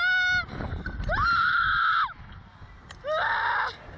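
A woman screaming on a reverse-bungee slingshot ride: a short scream at the start, a long, high, held scream of about a second in the middle, and a shorter scream near the end.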